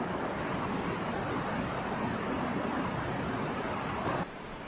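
Steady rushing of a large waterfall's falling water, dropping suddenly to a quieter level near the end.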